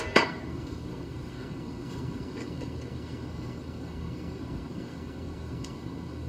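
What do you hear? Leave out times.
A lamp set down on a glass tabletop.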